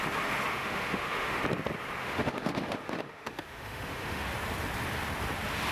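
Wind buffeting the microphone and road noise from a moving car on a highway, cutting in abruptly just after the start, with a cluster of sharp knocks about halfway through.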